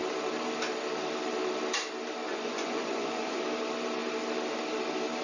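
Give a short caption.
A steady mechanical hum, made of several fixed tones, like a fan or other running appliance.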